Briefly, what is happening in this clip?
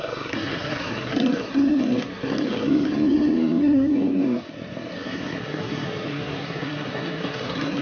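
Dirt bike engine running as the bike is ridden.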